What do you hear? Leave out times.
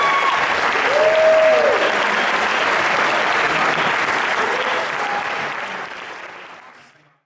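Audience applauding with whoops and shouts over the clapping.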